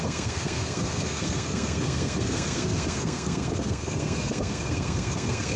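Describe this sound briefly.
Wind buffeting the microphone over the running engine of the vehicle carrying the camera as it rides along a street, with passing traffic.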